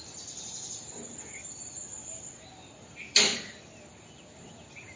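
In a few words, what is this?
insects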